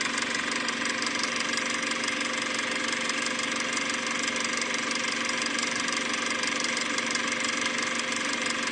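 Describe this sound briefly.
A steady motor-like hum of several fixed tones over an even hiss, unchanging throughout.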